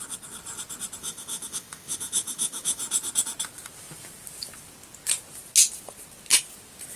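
A marker pen's nib rubbing on paper in quick back-and-forth strokes, about eight a second, colouring in. The strokes come in two runs and stop about three and a half seconds in. A few sharp clicks follow from the marker and its cap being handled, the loudest about five and a half seconds in.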